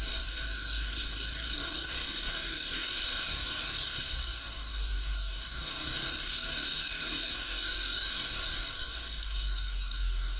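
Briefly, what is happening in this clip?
KTM EXC-F 450 single-cylinder four-stroke engine running under way on a rutted grass track, its revs rising and falling, over a heavy low rumble.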